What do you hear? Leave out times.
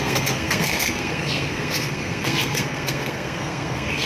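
Small hand tool digging and scraping in loose garden soil: irregular scratchy scrapes and light clicks.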